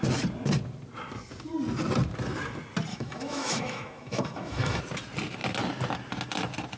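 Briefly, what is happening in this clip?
Hand work on a truck windshield's rubber seal: scattered light clicks, taps and rustles as a cord is pulled through the seal to draw its lip over the edge.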